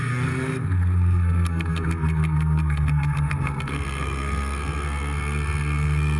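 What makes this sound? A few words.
motorcycle engine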